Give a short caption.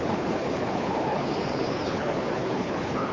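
Steady wash of ocean surf breaking on a sandy beach, mixed with wind.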